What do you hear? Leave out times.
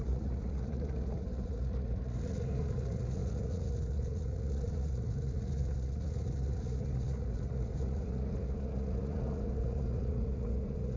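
Suzuki DR650's single-cylinder four-stroke engine running steadily while riding a dirt track, heard close up from the bike, with a steady hiss of wind over it.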